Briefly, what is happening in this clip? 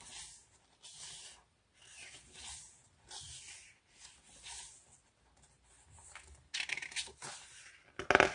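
Pages of a K-pop album's photo book being turned one after another by hand.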